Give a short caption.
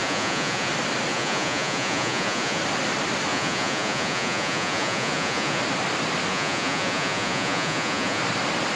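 Steady rush of a fast-flowing, swollen river running over a stony bed.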